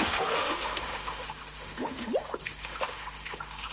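Water splashing as a man thrashes in a lake, loudest right at the start and dying away to a softer sloshing.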